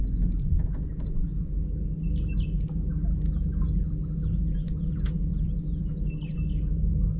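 Steady low hum of a boat motor running, with small birds chirping and tweeting now and then over it.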